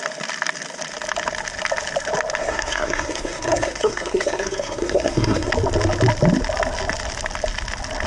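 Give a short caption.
Underwater sound of a shallow coral reef heard through an action camera's waterproof housing: a dense, steady crackle of small clicks over a faint steady hum.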